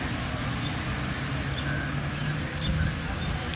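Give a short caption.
Steady low rumble of a running engine.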